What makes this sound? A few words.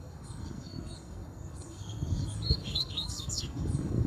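songbird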